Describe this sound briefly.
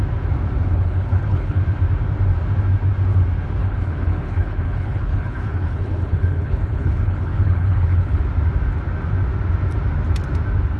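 Steady low rumble of car engine and road noise heard from inside the cabin of a car cruising at highway speed.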